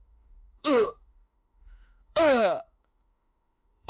Speech > Solo speech
VOXEfrt-Blue Snowball Microphone, CU Grunts, Efforts Nicholas Judy TDC
Grunts and efforts.